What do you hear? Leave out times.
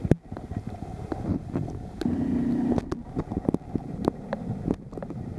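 Muffled underwater rumble picked up by a submerged camera in a pool, with scattered clicks and knocks.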